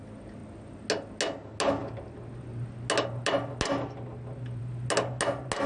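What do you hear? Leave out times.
A hammer striking a steel centre punch set on a broken steel stud.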